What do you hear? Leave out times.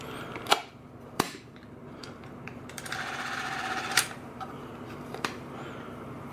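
Plastic and metal clicks and scraping as a Super 8 film cartridge is pushed into the film compartment of a Zenit Quarz 1x8S-2 cine camera.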